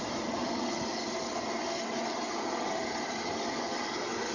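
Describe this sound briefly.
Steam locomotive moving slowly past close by.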